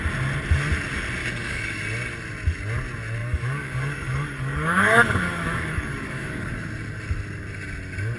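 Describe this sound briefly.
Ski-Doo Summit X snowmobile's two-stroke engine running under way on snow, holding a steady note.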